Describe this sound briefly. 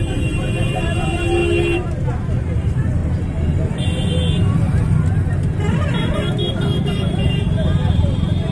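Inside a moving bus: steady low engine and road rumble with horns sounding several times.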